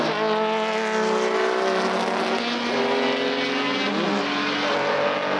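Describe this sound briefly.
Historic racing cars' engines at full throttle.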